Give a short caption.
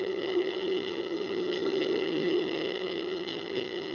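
Water sloshing and splashing as African elephants wallow and roll in a shallow waterhole, continuous and uneven, with a few sharper splashes.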